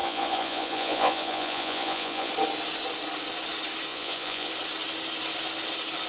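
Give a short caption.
Steady hissing rush with a constant low hum under it, the running noise of a fire training container during a live-fire exercise.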